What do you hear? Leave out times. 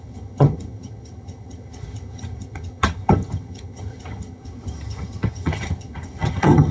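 Hands kneading and rolling dough on a floured wooden cutting board: scattered soft knocks and taps against the board.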